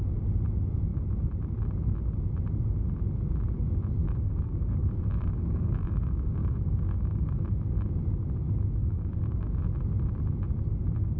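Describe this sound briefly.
Steady low cabin rumble of a Boeing 737-900ER on final approach: its CFM56-7B engines and the rush of air, heard from inside the cabin at a window seat over the wing.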